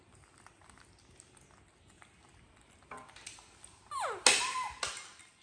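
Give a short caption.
Small clicks and clinks of a metal spoon against a ceramic bowl while baby monkeys are fed rice.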